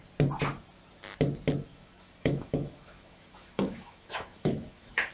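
Stylus writing and tapping on an interactive whiteboard screen: about ten short, irregular scratchy strokes.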